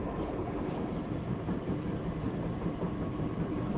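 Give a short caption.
Stockholm metro train heard from inside the car as it pulls out of a station and runs through the tunnel. A steady rumble of wheels and motors runs throughout, with a few louder clacks of the wheels over the track.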